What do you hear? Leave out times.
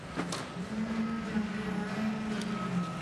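A vehicle engine runs steadily in a large echoing hall, its pitch rising and falling slightly.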